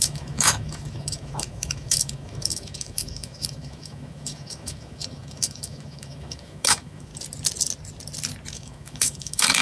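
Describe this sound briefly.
Irregular plastic clicks and snaps as the parts of an ambulance transforming robot toy are folded and clicked into place by hand, a few snaps much louder than the rest, over a faint steady low hum.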